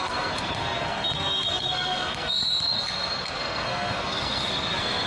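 Indoor volleyball court sounds: sneakers squeaking on the gym floor, sharp knocks of ball contacts, and a steady background of spectators in the hall. The loudest squeal comes about halfway through.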